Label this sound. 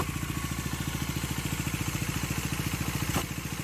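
motorcycle engine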